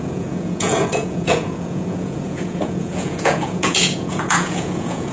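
A series of light clinks and taps of metal kitchen utensils and containers being handled, scattered over a few seconds, with a faint steady low hum underneath.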